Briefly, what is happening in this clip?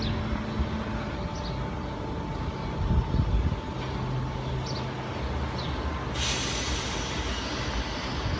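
Merseyrail electric train running with a steady low electric hum.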